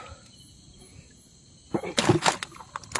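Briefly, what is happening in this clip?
Steady high-pitched chirring of night crickets and insects.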